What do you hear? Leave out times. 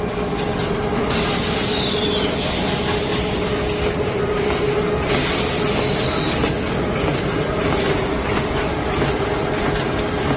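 Small kitchen-towel rewinding and band-saw log-cutting line running, with steady machine noise, a low hum and frequent mechanical clacks.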